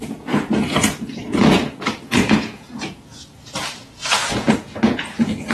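Irregular soft taps, clicks and rustles of things being handled close by, coming every half second or so with a few sharper knocks.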